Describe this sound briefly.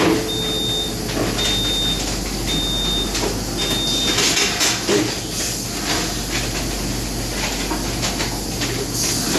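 Steelco VS6/2 steam sterilizer running mid-cycle: a steady mechanical hum and hiss with scattered clicks and knocks.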